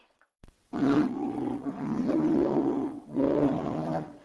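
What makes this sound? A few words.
animals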